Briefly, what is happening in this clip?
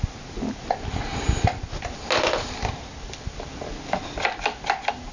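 Safariland ALS holster handled and turned over by hand.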